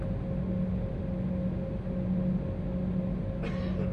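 Steady hum of an Embraer E190's turbofan engines heard inside the passenger cabin, running at low power with the jet standing still. Two constant tones sit over a low rumble, with a brief rustling noise near the end.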